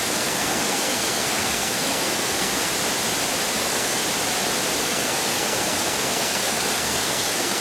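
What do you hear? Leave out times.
Waterfall cascading over limestone tiers into a pool: a steady rush of falling water.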